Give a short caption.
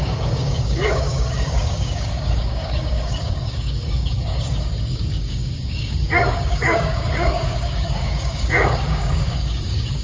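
Hen clucking softly to her brood.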